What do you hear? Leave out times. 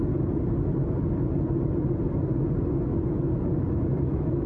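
Steady cabin noise of a Boeing 737 MAX 8 in flight: a constant drone of its CFM LEAP-1B engines and airflow, with a steady hum running through it.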